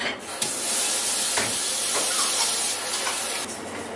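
Water running hard into a kitchen sink, a steady hiss that starts about half a second in and cuts off suddenly near the end. A few light knocks sound through it.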